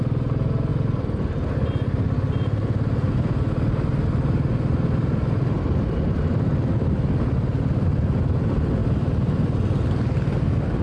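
Royal Enfield Bullet 350's single-cylinder engine running steadily as the motorcycle rides along, a fast even stream of low exhaust pulses. The sound cuts off suddenly near the end.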